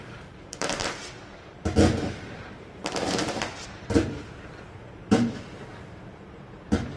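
Standard Fireworks Single Ignition Multi Effect firework pack firing: about seven sharp shots and bursts, roughly one a second. Two of them are quick rattling clusters of reports.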